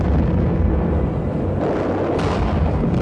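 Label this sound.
artillery fire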